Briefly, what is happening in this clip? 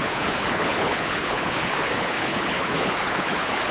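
Steady rushing noise of wind on the microphone and skis running over snow-covered ice while snowkiting.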